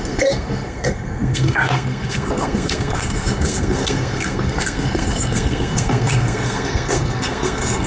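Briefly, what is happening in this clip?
Close-miked mukbang eating sounds: wet chewing, lip smacking and fingers squishing biryani rice, a stream of small clicks and smacks.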